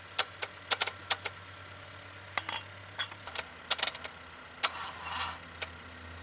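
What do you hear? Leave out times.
Irregular sharp clicks and snaps from jury-rigged jumper-cable wiring at a marine engine's starter as the connection is made and broken, over a steady low engine hum. The starter is getting too little current to crank the engine, and the wires are running hot.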